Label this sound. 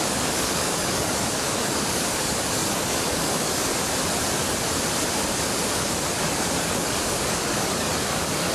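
rushing water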